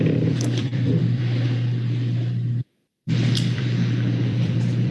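An open microphone on a video call carrying a steady low hum with background noise and a couple of faint clicks, switched on and off abruptly by the call's noise gate, with a gap of about half a second around the middle.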